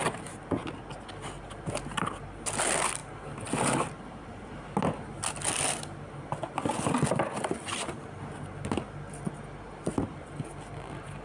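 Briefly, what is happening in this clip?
Cardboard shoebox and its paper wrapping being handled: short bursts of rustling and crinkling, with scattered light knocks and taps as the box is opened and the sandals are taken out and set down.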